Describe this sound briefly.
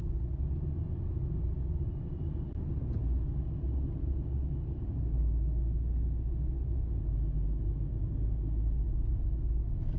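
Inside a moving car's cabin: steady low engine and road rumble while driving.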